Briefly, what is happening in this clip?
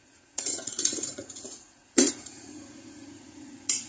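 Small metal hand tools clinking and rattling as they are picked up and handled.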